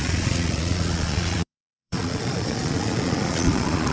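Steady low rumble of outdoor background noise, dropping out to dead silence for about half a second just under two seconds in.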